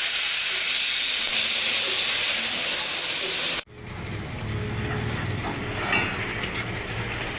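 Plasma cutting torch on a profile cutting machine running with a loud, steady hiss as its arc cuts through steel plate. About three and a half seconds in it stops abruptly, leaving a quieter low background with a couple of light knocks near the end.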